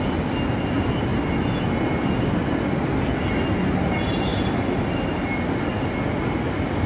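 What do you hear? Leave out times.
Steady outdoor city background noise: a low, even rumble with no distinct events.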